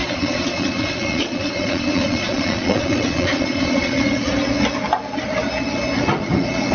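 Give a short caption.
Restaurant kitchen noise: a steady hiss over the hum of kitchen equipment.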